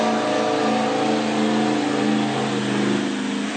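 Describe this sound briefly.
Diesel engine of a Ford Super Duty flatbed pickup running at full throttle under heavy load as it drags a weight-transfer pulling sled.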